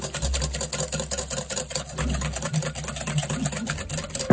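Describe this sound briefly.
Wire whisk beating egg yolks in a glass bowl.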